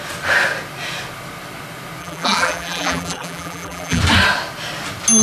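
A woman breathing hard from exertion: several sharp, gasping breaths a second or two apart, the loudest about three and a half seconds in, with a short voiced grunt near the end.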